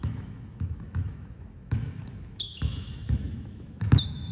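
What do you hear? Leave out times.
Basketball being dribbled on an indoor court.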